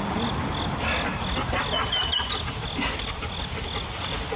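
Crickets chirping steadily in the background, about three chirps a second. A few brief knocks and a short high squeak come about two seconds in.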